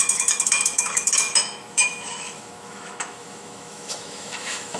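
Stirring rod clinking rapidly against the inside of a glass beaker as a salt sample is stirred into solution. The clinking stops about one and a half seconds in, with one last tap, and a few faint taps follow.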